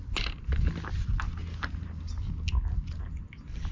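Hard plastic water-bottle lid and bottle being handled, its flip spout opened: a string of small irregular clicks and taps, over a low steady rumble.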